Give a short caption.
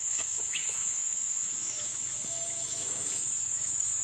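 Insects droning steadily at one high pitch, with scattered short rustles and knocks from a person stepping through grass and mud.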